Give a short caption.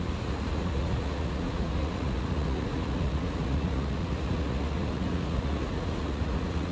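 Ferry's engines droning steadily under the loud rush of its churning propeller wake, heard from the stern while under way.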